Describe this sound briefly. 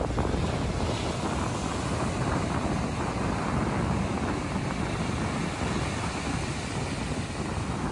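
Atlantic surf breaking and washing up over wet sand, with wind buffeting the microphone as a steady low rumble under the wash.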